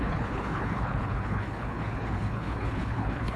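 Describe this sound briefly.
Wuppertal suspension railway car running: a steady low hum over a constant rushing rumble.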